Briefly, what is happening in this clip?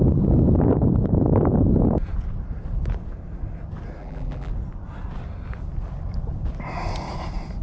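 Wind buffeting the microphone.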